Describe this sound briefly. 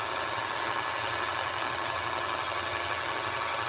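Bosch test bench driving an overhauled Bosch H-series inline diesel injection pump at a steady speed, with the test injectors firing: a loud, steady mechanical whine and buzz with no change in speed.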